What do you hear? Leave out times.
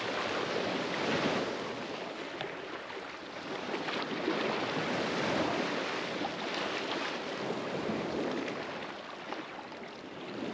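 Surf breaking on a sandy beach.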